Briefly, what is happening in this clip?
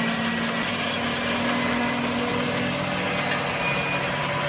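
John Deere 8200 self-propelled forage harvester running steadily under load while chopping corn.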